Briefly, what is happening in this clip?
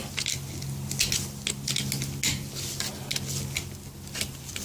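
Scattered sharp metal clicks and light scrapes of a flat-blade screwdriver working a coiled retaining spring off the clutch dog of an outboard gearcase prop shaft, unwinding it to free the pin that holds the clutch dog. A faint low hum runs underneath.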